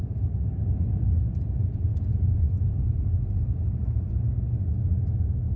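Steady low rumble inside the cabin of a moving Maruti Suzuki Alto 800: its small 800 cc three-cylinder petrol engine running under way along with road noise, heard from the driver's seat.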